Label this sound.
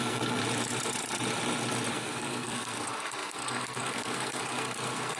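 milling machine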